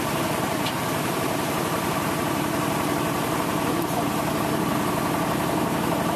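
An engine running steadily with an even hum, holding a constant pitch and level throughout.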